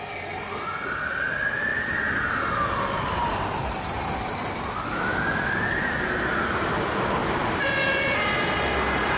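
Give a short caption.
Sirens of emergency vehicles on an emergency run, here an ambulance and a fire engine. First a two-tone siren alternating between two pitches.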